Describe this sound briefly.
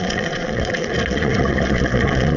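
Underwater sound of scuba divers breathing through regulators.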